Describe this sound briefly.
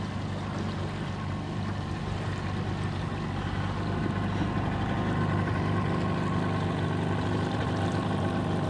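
Outboard motor of a wooden fishing boat running steadily under way, with water washing along the hull.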